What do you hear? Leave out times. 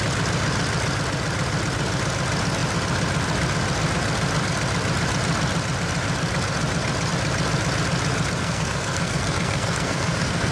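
A6M5 Zero fighter's Nakajima Sakae 21 fourteen-cylinder twin-row radial engine running steadily at idle during a ground run, with the propeller turning.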